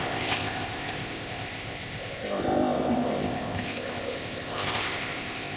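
Pool water bubbling and splashing at the surface as a scuba diver's exhaled air rises and breaks through, with short louder splashes about half a second in and near the end.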